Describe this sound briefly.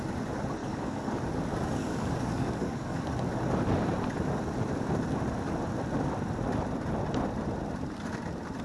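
Steady vehicle engine and road noise.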